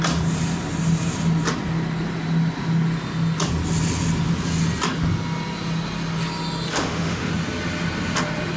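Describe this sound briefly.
Small wire-cut cookie depositing machine running: a steady motor hum.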